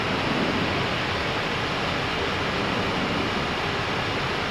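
Steady rushing background noise in an Airbus A319 cockpit during an idle-thrust descent: the even hiss of airflow and cabin ventilation.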